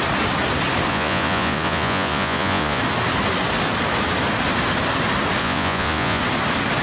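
Whitewater rapids rushing steadily, a dense, even wash of water noise with no breaks.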